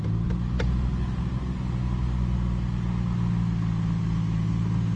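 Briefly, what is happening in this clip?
Jeep engine running at low revs off-road, its pitch shifting up and down as the throttle changes.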